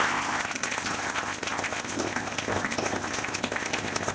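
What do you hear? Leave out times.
Audience applauding.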